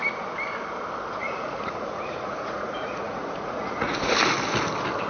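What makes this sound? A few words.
porcupine quills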